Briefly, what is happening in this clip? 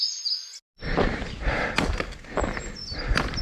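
A songbird sings fast series of repeated descending notes, in two stretches. Between and after them come footsteps with the sharp clicks of trekking-pole tips striking an asphalt road.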